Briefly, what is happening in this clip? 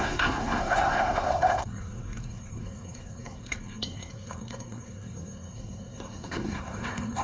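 Flour-and-fat roux sizzling in a non-stick saucepan on a gas burner while a wooden spoon stirs and scrapes the pan.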